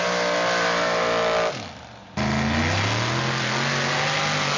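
Mud drag rail's open-header racing engine at full throttle as it runs down the dirt track. It cuts off about two seconds in, and a second rail's engine comes in with its note climbing, then holding steady, flames showing from its headers.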